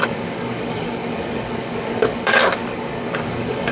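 Scoring stylus on cardstock over a plastic scoring board: a few faint, light clicks and a short scrape as the tip is set down and drawn along a score line. The sharpest click comes a little past halfway.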